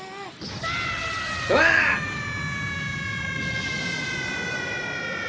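Anime dub audio of a Kamehameha energy-beam attack. A sudden rising whoosh about one and a half seconds in is the loudest moment, and a long high-pitched tone is held over it, slowly falling.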